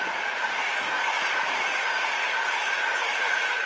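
InterCity 225 express (Class 91 electric locomotive, Mark 4 coaches and driving van trailer) passing at speed on the fast line: a steady loud rush of wheels on rail with clickety-clack, and a steady high ringing tone running through it.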